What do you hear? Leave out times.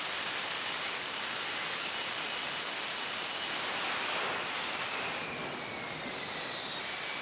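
F-35B Lightning II's F135 jet engine running loudly: a dense jet noise with steady high whining tones, some of them gliding down in pitch. The sound shifts abruptly several times.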